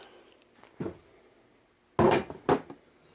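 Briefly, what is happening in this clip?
Short, irregular knocks and thumps from hands, tools and the phone bumping around the engine bay.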